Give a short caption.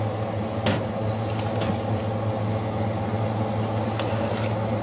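A pot of soup boiling and bubbling while it is stirred with a silicone spatula.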